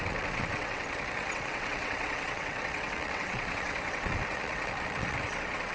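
Vehicle engine idling, heard from a distance as a steady low rumble with a hiss over it.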